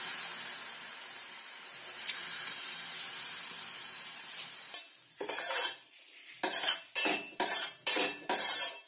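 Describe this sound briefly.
Water sprinkled onto chopped capsicum in a hot stainless steel pan sizzles and steams.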